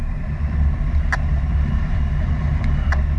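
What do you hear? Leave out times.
Airflow rushing over a camera microphone during paraglider flight: a loud, steady wind rumble, with scattered sharp clicks throughout.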